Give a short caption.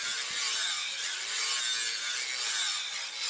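Electric angle grinder with a flap disc grinding a steel blade.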